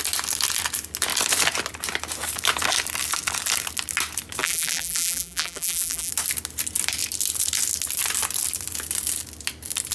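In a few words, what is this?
plastic wrap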